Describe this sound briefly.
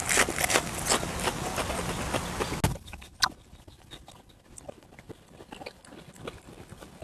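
A person chewing and biting food close to the microphone, with many small crunches and mouth clicks.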